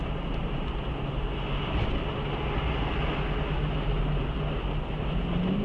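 Car driving at highway speed: steady road and engine noise. Near the end an engine note rises in pitch.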